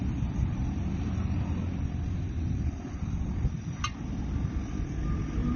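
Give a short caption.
Gas welding torch burning with a steady rushing hiss while aluminium is gas-welded onto an alloy wheel rim, over a low rumble.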